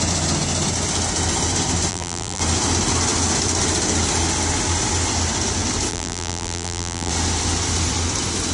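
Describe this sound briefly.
Yanmar AW70GV crawler combine harvester's diesel engine running steadily under load as it cuts rice and crawls through deep mud. The sound fades gradually as the machine moves away.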